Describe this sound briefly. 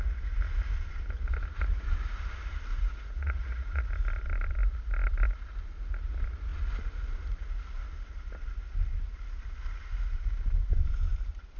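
Wind buffeting a GoPro's microphone during a fast ski run, with the skis hissing and scraping over packed snow.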